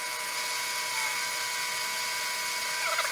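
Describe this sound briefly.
Vertical milling machine with its spindle running and an end mill cutting a step in a bar clamped in the vise. It gives a steady high whine with scattered short chirps and ticks.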